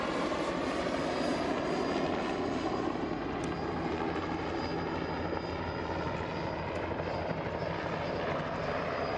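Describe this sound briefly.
Small turbine helicopter flying in and coming down to a low hover, with the rotor chop and a thin high turbine whine.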